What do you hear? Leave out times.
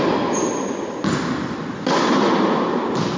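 Tennis ball being hit by rackets and bouncing on an indoor court in a rally, each hit echoing in the big hall.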